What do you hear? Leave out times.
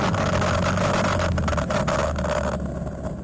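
Quad bike (ATV) engine running under way, heard from on board, with frequent clatters over the rough trail.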